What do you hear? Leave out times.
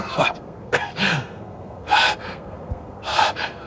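A man coughing and gasping in about six short, hoarse bursts with brief pauses between, winded and in pain after being beaten to the ground.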